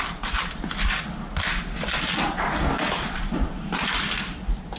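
A hand mixing dry seasoned breading flour in a plastic container: soft, irregular rustling and scraping strokes.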